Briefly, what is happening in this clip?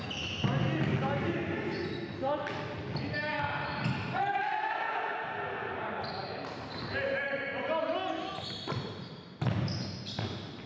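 A basketball bouncing on a hardwood gym floor as it is dribbled, with repeated thuds, while players' voices call out in the reverberant gymnasium.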